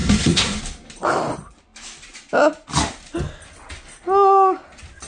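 A dog's squeaker ball being chewed: knocks and scuffling of the ball and paws on a tile floor, then one long, steady squeak about three and a half seconds in, lasting about half a second.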